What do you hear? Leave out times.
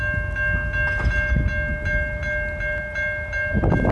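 Railroad grade-crossing warning bell ringing steadily, over a low rumble with occasional thumps.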